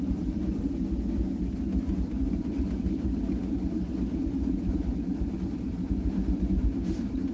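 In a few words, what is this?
steam locomotive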